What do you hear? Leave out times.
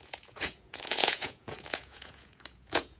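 Hands squeezing, stretching and folding glossy slime, making irregular sharp pops and crackles that come in clusters with quieter gaps between.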